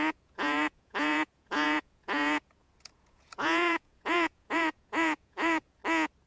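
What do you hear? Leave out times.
Loud hen-mallard-style quacking.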